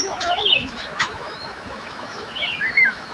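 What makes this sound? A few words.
bird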